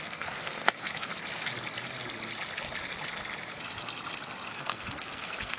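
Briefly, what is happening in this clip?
Water running steadily from a pipe outlet, a continuous gushing trickle whose tone shifts at several points.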